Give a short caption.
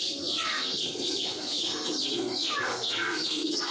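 A flock of pigeons cooing in a low murmur, over a constant dense chatter of high chirps from many birds.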